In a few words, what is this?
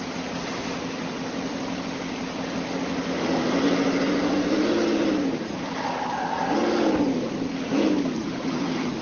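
engine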